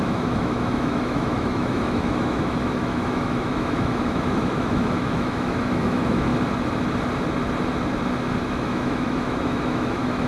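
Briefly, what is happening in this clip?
KTM 390 Duke's single-cylinder engine droning steadily at highway speed under heavy wind noise on the helmet microphone.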